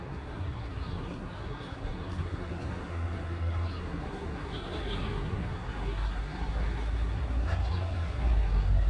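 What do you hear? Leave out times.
City street traffic: cars and other vehicles running past with a steady low rumble.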